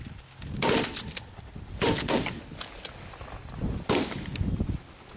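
Shotguns firing four shots at ducks flying overhead. The first comes about half a second in, two follow close together near the middle, and the last comes about four seconds in.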